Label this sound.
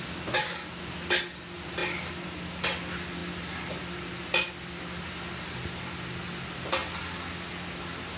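spatula on griddle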